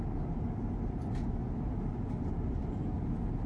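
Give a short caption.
Airbus A350-900 cabin noise in flight: a steady, even rumble of engines and air rushing past the fuselage, weighted to the low end.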